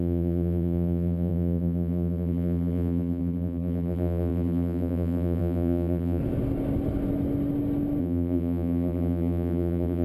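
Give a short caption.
Nissan GT-R's twin-turbo V6 heard from inside the cabin, accelerating with its pitch climbing slowly.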